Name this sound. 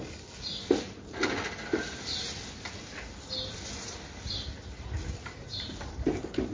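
bird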